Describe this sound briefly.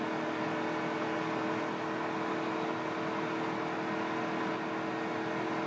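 1998 Dodge Ram's 5.2-litre (318) V8 held flat out near 5,000 rpm at about 120 mph, a steady engine drone over wind and road noise heard from inside the cab.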